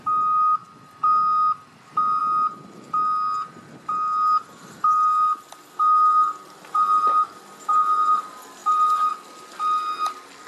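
Wheel loader's reversing alarm beeping steadily, about one beep a second, a dozen times, with the machine's engine running underneath; the beeping stops at the very end.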